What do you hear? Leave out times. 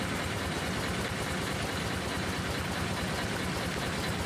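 A steam traction engine running steadily on the belt, driving a circular sawmill through a long flat drive belt; an even machine noise that does not change.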